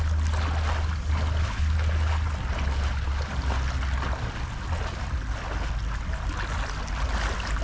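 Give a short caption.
Wind buffeting the microphone in an uneven low rumble, over a steady wash of small waves lapping at the water's edge.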